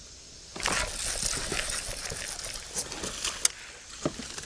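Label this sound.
fish splashing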